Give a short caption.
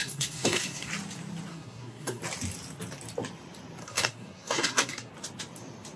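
Crunching of fire-burned debris and charred boards: short, irregular crunches and clicks scattered through, a couple of them sharper and louder.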